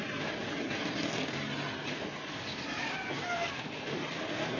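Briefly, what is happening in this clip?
Honda motor scooter being ridden along a street: its small engine running with steady road and wind noise.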